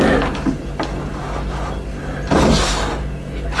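Handling noises from a switched-off compact trim router as its cutting depth is reset and it is moved on its sled: a single sharp click about a second in, then a brief scrape a little past halfway.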